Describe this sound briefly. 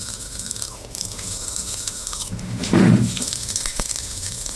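Magic Pops popping candy crackling in a mouth, heard through an earphone microphone held at the lips.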